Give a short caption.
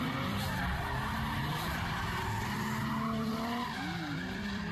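Drift car engine revving up and down hard as the car slides sideways, with its tyres squealing and skidding.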